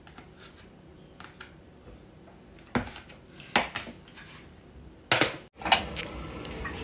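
Metal serving spoon scraping and clinking against a plastic food container and a ceramic plate as food is served, with a few sharp clinks in the middle. Near the end the clatter gives way to a steady noise.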